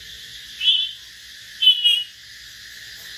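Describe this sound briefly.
Caged hill myna and white-rumped shama singing: short phrases of clear whistled notes that sweep up and down.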